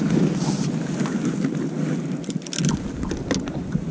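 Wind buffeting the microphone on a small boat, with a few sharp clicks and knocks near the end.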